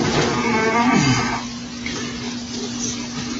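A faint, wordless low vocal sound from a person, like a strained hum or groan that falls in pitch about a second in, while a stack of books is lifted and handled. A faint steady hum runs underneath.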